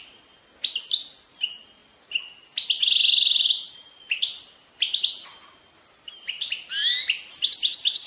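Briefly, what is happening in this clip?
European goldfinch singing.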